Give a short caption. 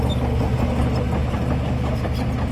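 Small crawler bulldozer's diesel engine running steadily as it pushes a load of wet mud with its blade.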